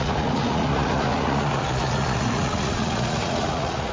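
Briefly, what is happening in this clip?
Two diesel train movements pass in turn.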